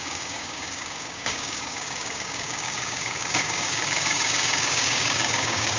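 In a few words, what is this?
freight train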